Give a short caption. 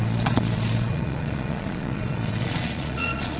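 Small brushed DC motor under Arduino PWM speed control running with a steady hum.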